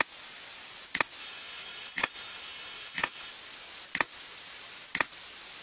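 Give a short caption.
Computer mouse button clicking.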